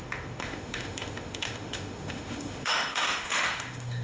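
White plastic spatula clicking and scraping against glass bowls as chopped capsicum is scraped in and stirred into a thick cream dressing, with a few louder knocks about three seconds in.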